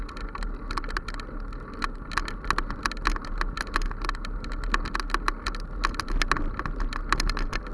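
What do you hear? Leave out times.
Bicycle ridden along a bumpy forest dirt track: steady tyre and wind noise with frequent sharp rattles and knocks as the bike and camera mount jolt over the ground.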